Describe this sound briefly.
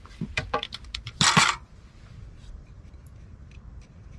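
Bow saw cutting through a green wooden pole.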